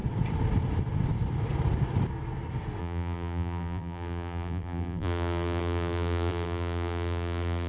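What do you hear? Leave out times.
Small petrol engine of a homemade band sawmill running.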